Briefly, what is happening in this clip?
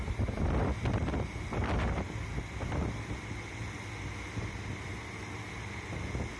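Flatbed tow truck's engine running to drive its hydraulic tilt-and-slide bed, a steady hum with a constant high whine.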